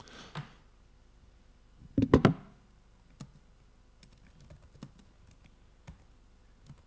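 Laptop keyboard keys being pressed: a few sparse clicks, with a loud cluster of two or three knocks about two seconds in.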